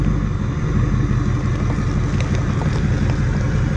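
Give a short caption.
Ford F-250 Super Duty pickup's engine running steadily.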